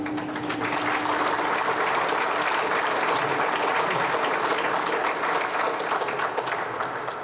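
A room full of people applauding, many hands clapping at once; the clapping builds in the first second and begins to die away near the end.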